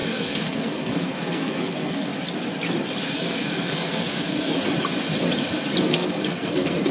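Kitchen tap running steadily into a stainless steel sink, the stream splashing over a large baung catfish as it is rinsed and rubbed by hand, with a few light knocks.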